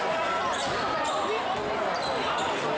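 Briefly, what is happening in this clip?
A basketball bouncing on a hardwood gym floor during live play, under the steady din of a large crowd's many voices echoing in the gym.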